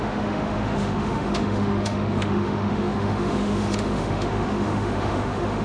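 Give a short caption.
Steady machine drone with a low hum.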